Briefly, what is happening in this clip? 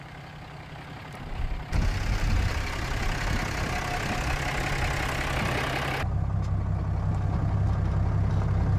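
Diesel Ram 2500 pickup's Cummins inline-six engine running steadily at low speed and idle, a deep continuous drone whose sound shifts abruptly a few times.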